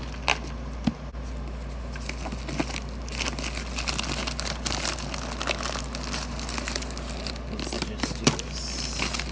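Grey plastic mailer bag crinkling and rustling as it is handled and opened, with a few sharper crackles. The crinkling gets busier about a third of the way in.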